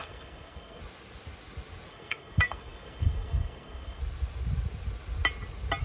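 Cooking utensils and dishes clinking together, about five sharp clinks spread out with a brief ring, over a low rumble.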